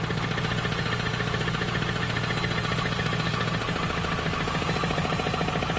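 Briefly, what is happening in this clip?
Pontiac Trans Am's LS1 V8 idling with the transmission off and the bare flywheel spinning, a steady knock in the running. The knock is still there with a new pilot bearing fitted, and the owner takes it for a rod knock in the number 8 cylinder, quieter than most rod knocks he has heard.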